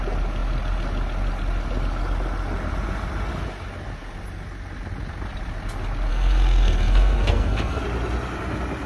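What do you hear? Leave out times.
Dump truck's diesel engine running.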